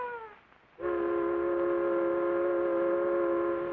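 Ship's whistle sounding one long, steady blast of several tones at once, starting about a second in.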